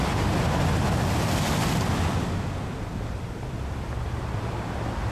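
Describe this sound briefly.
Small waves washing onto a pebble beach, with some wind on the microphone.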